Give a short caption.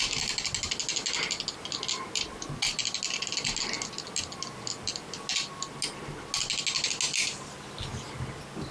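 Rapid ratchet-like clicking in three runs.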